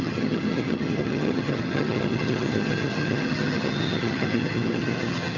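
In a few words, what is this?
freight train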